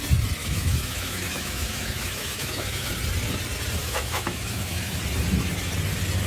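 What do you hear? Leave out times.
Steady hissing noise over a low rumble, with a few soft knocks and clicks.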